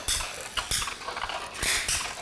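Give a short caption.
Manual caulking gun squeezed over and over, pushing construction adhesive out in a zigzag bead onto the back of a shiplap board.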